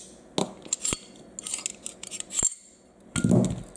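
Sharp metal clicks and clinks as a 1911 pistol is stripped by hand, the steel barrel slid out of the slide and the parts handled. A louder, duller knock comes near the end as a part is set down on the wooden table.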